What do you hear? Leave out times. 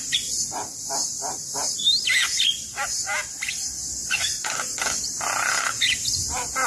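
Male Javan myna singing: a long, varied run of rapid clicks, harsh chatter and short whistled notes, with a steady high hiss behind it.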